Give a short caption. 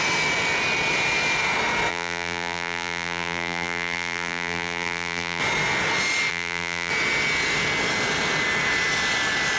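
Boeing 757 jet engines whining steadily at taxi power, with a low hum underneath.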